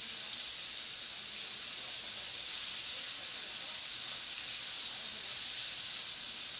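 Beef steak sizzling on a teppanyaki iron griddle: a steady, even hiss.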